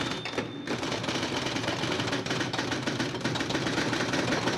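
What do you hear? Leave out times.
Manual typewriter typing in a fast, continuous run of key clacks.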